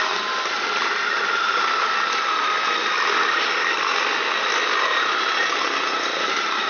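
Battery-powered Lego Duplo toy locomotive running around plastic track: a steady electric motor whine, with occasional sharp clicks and rattles from the wheels and plastic parts.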